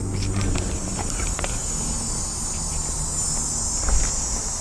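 Insects chirring in a steady high-pitched chorus that swells a little past the middle, with a few light clicks and a low bump about four seconds in.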